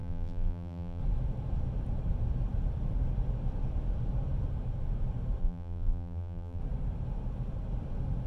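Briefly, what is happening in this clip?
Steady low rumble of road and engine noise from a moving pickup truck, heard from inside the cab.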